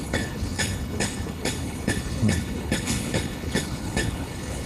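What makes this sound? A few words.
hammer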